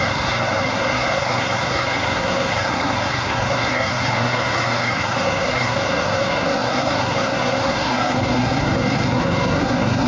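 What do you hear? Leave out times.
Small petrol engine of a Pasquali two-wheeled tractor running steadily while its rotary plough works through the soil.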